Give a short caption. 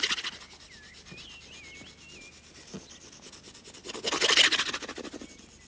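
Small birds chirping in quick, many-voiced calls.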